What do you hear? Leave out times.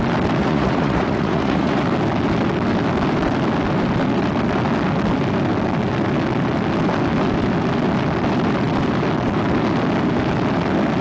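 Steady wind rush over the microphone mixed with the steady drone of a Honda ST1300 Pan European motorcycle's V4 engine cruising at an even speed.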